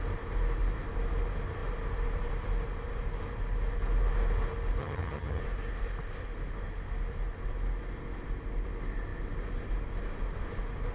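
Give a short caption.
Motorcycle engine running on the move in traffic.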